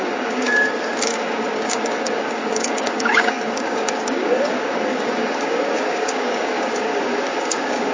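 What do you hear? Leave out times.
Scattered light clicks and small metallic rattles of hand tools and hardware fastening an e-bike's front fender, over a steady low hum.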